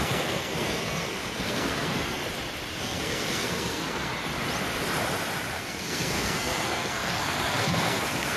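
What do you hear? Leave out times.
Small sea waves breaking and washing up a sandy shore.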